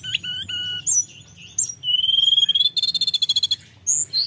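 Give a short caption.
Hill blue flycatcher (tledekan gunung) singing: long runs of quick, high, varied whistled notes, broken by short pauses between phrases.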